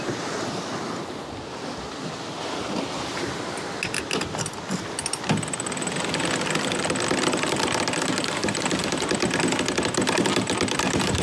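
Deck winch being cranked with a winch handle: its pawls click rapidly as the line is wound in, starting about six seconds in and getting louder until it stops at the end. A few separate clicks and knocks come about four seconds in, over steady wind and sea noise.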